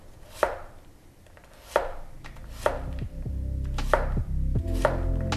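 A 230 mm carbon-steel gyuto chef's knife chopping down through a firm vegetable onto a wooden cutting board, dicing it in about seven crisp strokes, roughly one a second.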